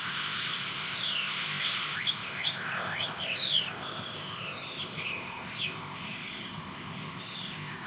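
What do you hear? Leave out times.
Woodland ambience at a nest.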